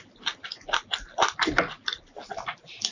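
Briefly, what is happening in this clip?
Close-miked eating sounds of beef tripe curry with rice: wet chewing and lip-smacking in fast runs of sharp clicks, with a few short pauses.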